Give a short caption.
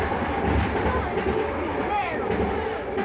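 Vancouver SkyTrain car, a linear-induction-motor train, running along its elevated guideway: a steady rumble of wheels on rail.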